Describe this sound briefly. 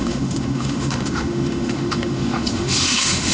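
Biting into and chewing a caramel apple coated in chopped nuts: soft crunching and chewing.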